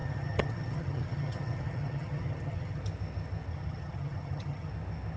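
Susquehanna (NYSW) diesel locomotive running at a distance, a steady low pulsing rumble with a faint high whine over it. A single sharp click about half a second in.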